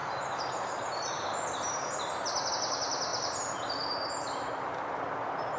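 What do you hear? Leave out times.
Woodland songbird singing.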